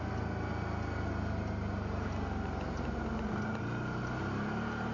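TGB Blade 1000 ATV engine running steadily under way on a paved road. The engine note changes about three and a half seconds in.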